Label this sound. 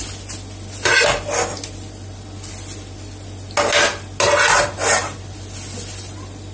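spoon and pot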